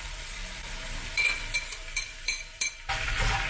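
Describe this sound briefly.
Diced onion sizzling as it starts to fry in hot oil in a non-stick frying pan on a gas hob. There are a few sharp clicks of utensils against the pan.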